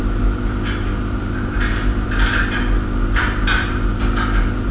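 Steady low hum under a few short scrapes and clinks of hands and tools working on a steel sawmill frame, one of them, about three and a half seconds in, with a brief metallic ring.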